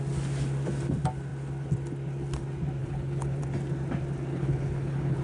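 Gladiator 9.9 outboard motor running at a steady speed, with scattered small knocks over the engine note; the sound starts and stops abruptly.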